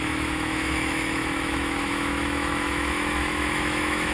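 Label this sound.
motorcycle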